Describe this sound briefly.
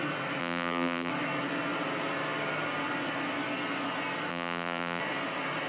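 Small metal lathe running while turning a brass bar: a steady motor and gear whine with several held tones over a hiss.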